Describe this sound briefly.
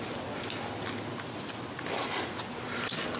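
A person biting and chewing bread rolls close to the microphone: faint wet mouth clicks throughout.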